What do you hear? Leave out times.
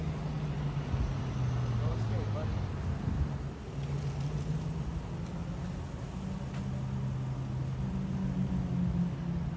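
A vehicle engine running steadily, its pitch stepping up and down a few times.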